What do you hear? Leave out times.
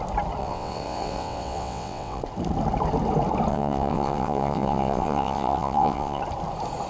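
A scuba diver breathing through a regulator, heard underwater.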